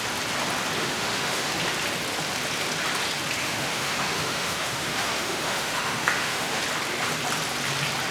Antoniusschacht, Zürich, Schweiz - Tunnelbau S-Bahn
Zürich, Switzerland, December 1987